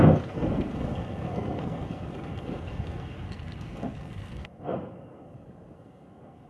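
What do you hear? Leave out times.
Strombolian explosions from Mount Etna's Southeast Crater.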